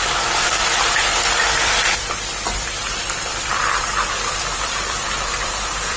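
Potato wedges frying in hot oil in a pan: a steady crackling sizzle. A few light clicks of metal tongs turning the wedges come in the first two seconds, the sharpest just after two seconds in, after which the sizzle is a little quieter.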